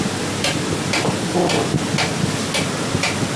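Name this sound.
clock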